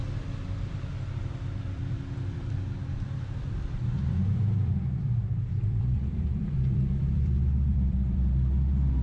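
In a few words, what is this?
car traffic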